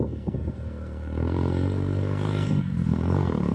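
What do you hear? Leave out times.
150 cc Yamaha TTR mini dirt bike fitted with an aftermarket sport exhaust, ridden hard: the engine note climbs and falls repeatedly as the throttle is opened and closed.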